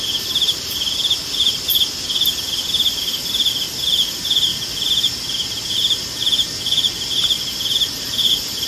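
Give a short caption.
Insects calling.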